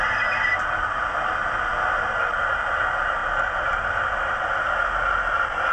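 Sound decoder in a Hornby OO-gauge Class 60 model locomotive playing the diesel engine sound through its small bass-reflex speaker: a steady running sound with a hissy edge, a little louder about five and a half seconds in.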